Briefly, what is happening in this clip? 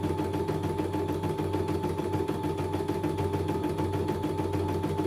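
CNY computerized embroidery machine stitching a design.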